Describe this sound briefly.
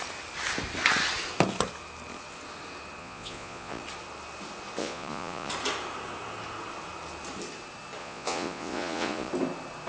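Irregular knocks, clunks and rattles of hands and parts working inside the stripped door of a 2008 Ford F250 while its window channel is refitted. A faint steady high tone runs underneath.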